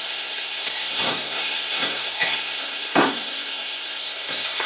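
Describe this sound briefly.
Beef and onions sizzling as they fry in a metal pot, stirred with a spoon that scrapes and knocks against the pot many times, some knocks ringing briefly.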